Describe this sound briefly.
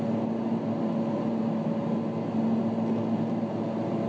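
Steady drone of a small aircraft's engine heard inside the cabin in level flight, a constant low hum with a steady tone above it over airflow noise.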